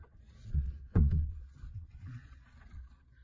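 Handling noise: a single dull thump about half a second in, the loudest sound, with low rumbling just before it and faint knocks and rustles after.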